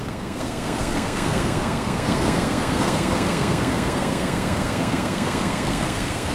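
Steady rush of water along a sailboat's hull as it sails under way, with wind.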